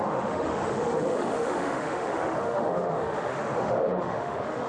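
Loud, steady jet noise from a Canadian CF-18 Hornet's twin turbofan engines as the fighter flies by overhead, fading slightly near the end.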